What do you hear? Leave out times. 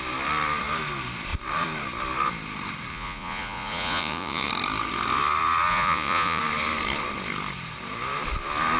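Honda CRF250R's single-cylinder four-stroke engine revving up and falling back again and again as the bike accelerates, shifts and slows around a dirt motocross track, heard up close from a camera mounted on the bike.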